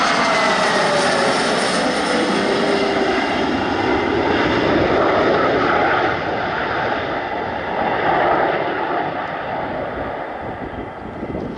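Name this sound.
jet aircraft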